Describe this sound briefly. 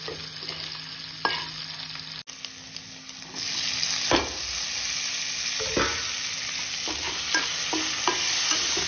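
Cumin seeds, green chillies and potato strips sizzling in hot oil in an aluminium kadai, with a metal spoon stirring and scraping the pan in many small clicks.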